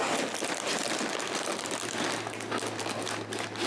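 Cardboard LEGO box being opened and the clear plastic bags of bricks inside crinkling as they are handled: a continuous rustle with many small crackles.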